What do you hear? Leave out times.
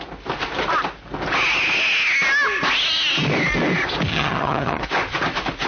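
Kung fu film fight soundtrack: rapid volleys of dubbed punch and block impact effects, with short shouts between them.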